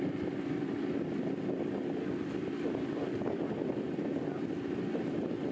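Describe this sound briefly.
Motorboat engine running at a steady drone.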